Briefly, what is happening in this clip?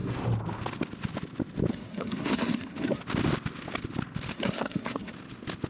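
Handling and movement noise of a person working: irregular clicks, knocks and rustles as tools and materials are picked up and put down at a cluttered workbench, mixed with footsteps.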